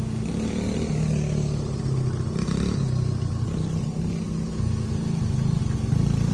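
Mini bike engine revving up and down as it rides along, over a vehicle engine idling steadily.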